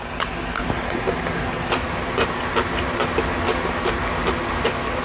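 Eating noises: a spoon tapping and scraping in a pot of chicken soup, giving scattered light clicks, one to three a second, over a low steady hum.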